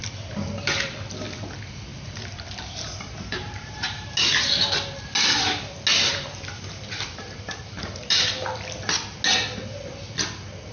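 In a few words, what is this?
spatula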